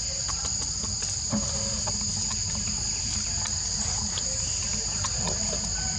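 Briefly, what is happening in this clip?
Steady high-pitched insect chorus, two unbroken shrill tones running on without pause, over a low rumble.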